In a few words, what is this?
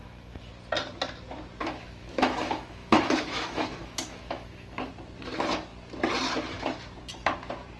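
spoon and pot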